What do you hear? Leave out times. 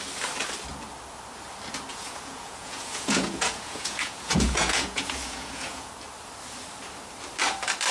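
Handling of plastic Nissan R32 GTR fuel tanks: scattered light clicks and knocks as a cap and the filler neck are worked off.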